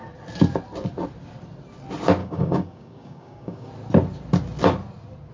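Kitchen knife slicing a red onion on a plastic cutting board: about eight sharp knocks of the blade hitting the board, irregularly spaced, some in quick pairs.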